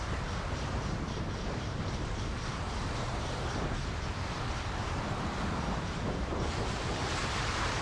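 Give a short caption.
Strong wind buffeting the microphone over choppy sea waves washing in, a steady, loud noise.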